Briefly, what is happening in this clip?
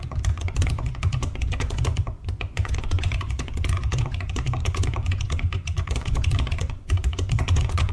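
Fast, continuous typing on a mechanical keyboard with Gateron Black Ink V2 linear switches, SA-profile keycaps and an acrylic case.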